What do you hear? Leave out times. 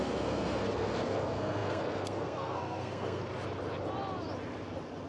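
Gloster Gladiator biplane's Bristol Mercury nine-cylinder radial engine running through a low flying display pass.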